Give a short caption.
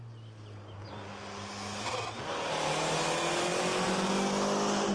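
Subaru Justy 1.3 Turbo rally car engine pulling hard.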